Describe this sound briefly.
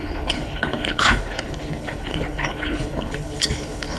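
Close-miked eating sounds: chewing chicken noodles with meatballs (mie ayam bakso), with many small wet clicks and a few louder sharp mouth sounds, about five spread through.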